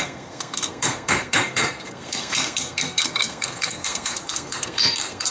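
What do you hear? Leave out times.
Hand hammer striking a punch on the anvil to drive a hole through a forged steel knife handle, each blow ringing.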